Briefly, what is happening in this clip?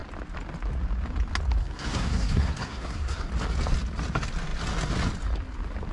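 Steady rain pattering on a parked car, with scattered light drop taps.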